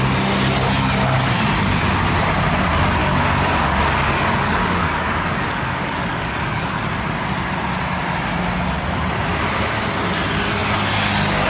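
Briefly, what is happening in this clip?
Märklin HO model trains running on a display layout: a steady rumble and whir of small motors and wheels on the track, over the background noise of a shop.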